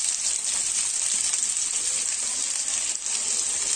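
Sliced onions frying in hot oil in a non-stick kadai: a steady sizzle with faint scattered crackles, just after the onions go into the oil.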